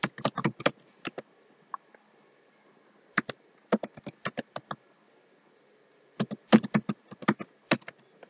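Computer keyboard being typed on: three quick bursts of keystroke clicks with short pauses between them.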